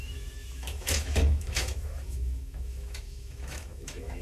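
A door being shut with a heavy thud about one and a half seconds in, with a few lighter knocks around it. A kitten's short mew is heard right at the start.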